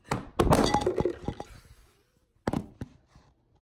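Hard objects clinking and knocking together in a quick clatter, then a second, shorter clatter about two and a half seconds in.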